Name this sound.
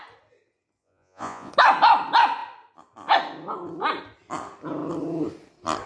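dog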